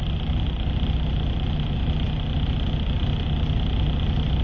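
Steady low rumble of a semi-truck's diesel engine idling, heard from inside the cab.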